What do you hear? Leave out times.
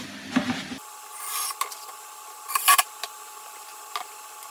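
Plywood panels knocked and shifted into place.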